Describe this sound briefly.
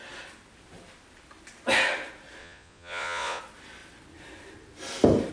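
Sharp, forceful exhalations in time with one-arm snatches of a 32 kg kettlebell.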